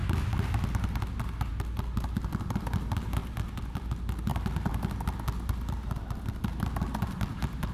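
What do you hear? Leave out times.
Two basketballs dribbled fast and low on a hardwood gym floor, one in each hand, in a dense, rhythmic run of bounces.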